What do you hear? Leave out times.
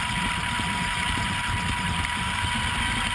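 Vaterra Twin Hammers RC truck driving through grass, heard from a camera mounted on the truck: its electric motor and gears whine under a steady rush of noise, with a thin steady high tone.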